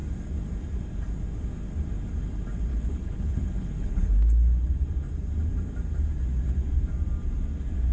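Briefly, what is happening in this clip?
Car driving, heard from inside the cabin.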